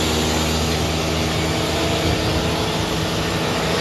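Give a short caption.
Fishing boat's engine running steadily at low speed with a deep, even hum.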